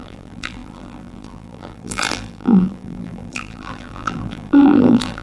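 Close-up eating sounds of someone eating fufu and nsala soup by hand: quiet wet chewing and small mouth clicks, with a sharp, louder mouth noise about two seconds in. A brief hum comes near the end.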